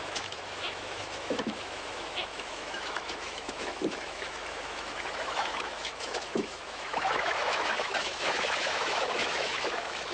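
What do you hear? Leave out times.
Water splashing and rushing around a small wooden rowboat as it is pushed off the shore into the water, with a few knocks.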